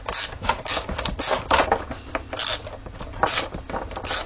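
Plastic headlamp parts and wiring connectors being handled: a string of irregular clicks, knocks and scrapes, about seven or eight in all.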